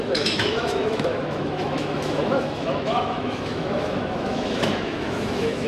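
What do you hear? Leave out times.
Indistinct chatter of many people echoing in a large hall, with occasional light clinks and knocks and, at times, a low steady hum.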